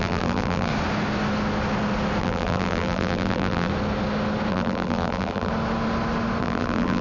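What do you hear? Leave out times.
Onboard sound of a Formula Vee's 1200cc air-cooled VW flat-four engine running hard at near-steady revs under a constant rush of noise.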